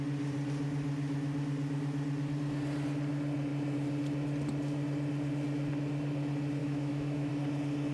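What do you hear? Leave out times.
Fishing boat's engine running steadily under way: a loud, even, low hum that holds one pitch throughout.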